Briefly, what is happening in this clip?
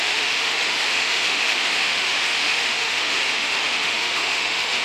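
HO scale Athearn Blue Box GP40 model locomotive's motor and the freight cars' wheels running on the track.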